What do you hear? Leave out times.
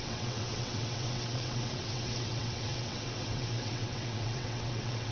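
Airbrush spraying paint with a steady hiss, a blending coat sprayed at raised air pressure.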